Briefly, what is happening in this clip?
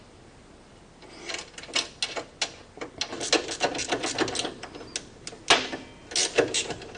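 Ratchet wrench clicking in quick runs with short pauses between strokes, running a nut down onto the bolt through the sway bar's end. Softer clicks and handling of the parts come before and after the runs.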